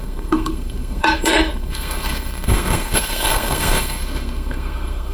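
A metal spoon clicking and knocking against a plastic dessert cup, with the loudest knocks about one and a half seconds in, followed by a few seconds of soft scraping noise, then quiet room tone.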